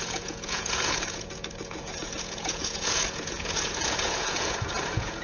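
White wrapping paper rustling and crinkling as it is handled and pulled off a new Air Jordan 1 sneaker, with a louder crinkle about two and a half seconds in.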